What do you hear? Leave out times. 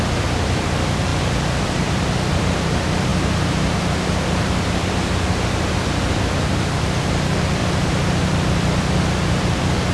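Steady hiss with a low hum underneath, unchanging throughout: recording noise with nothing else standing out.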